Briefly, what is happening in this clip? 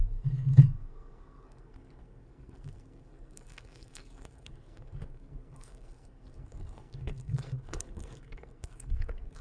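A person biting and chewing crunchy food close to the microphone: a stream of short, crackly crunches and wet mouth sounds.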